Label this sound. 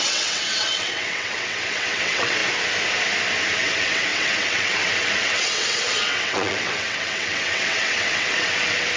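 power saw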